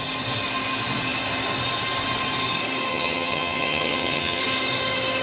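CNC router spindle and a dust extractor running together: a steady whine of several tones over a rushing hiss, with a brief sharp knock about a third of half a second in.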